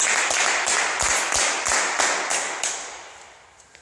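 Steady hand clapping, about three claps a second, growing softer and stopping about two and a half seconds in.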